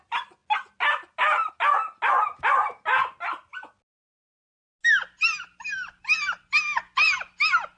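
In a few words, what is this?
dog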